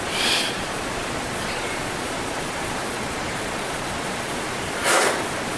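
Steady hiss, with two short high-pitched cries coming up from a deep shaft in the floor: a faint one about half a second in and a louder one just after five seconds.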